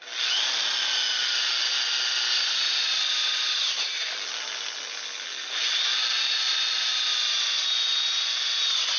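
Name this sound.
electric drill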